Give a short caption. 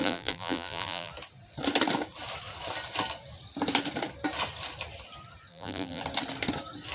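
Spiced pieces of badhar (monkey jack) fruit scooped by hand from a steel bowl and dropped into a plastic jar.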